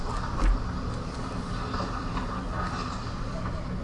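A movie soundtrack playing through an LG GA6400 LED TV's built-in speakers at maximum volume: steady noise with one low thump a little under a second in.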